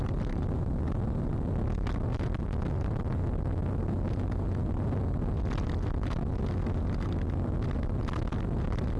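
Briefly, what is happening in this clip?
Car travelling at speed, heard from inside: a steady low engine drone with road and wind noise, broken by many quick buffeting thumps.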